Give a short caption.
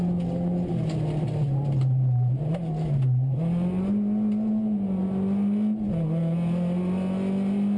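A Renault Clio Ragnotti race car's four-cylinder engine, heard loud from inside the cabin. It is driven hard, its pitch climbing and dropping again and again through gear changes and corners.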